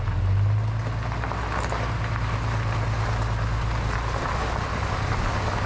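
Pickup truck with a camper on the back driving slowly on a gravel road: a steady low engine drone with the rough noise of tyres rolling over gravel.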